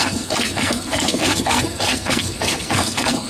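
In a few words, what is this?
dog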